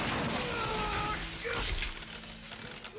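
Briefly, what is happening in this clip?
Movie gunfire.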